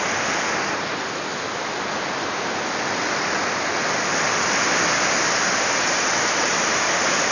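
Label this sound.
floodwater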